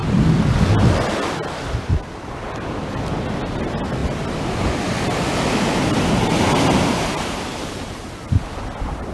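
Shore surf washing up the beach and swirling around the wader's legs. The wash swells to its loudest past the middle and then fades, with wind rumbling on the microphone near the start.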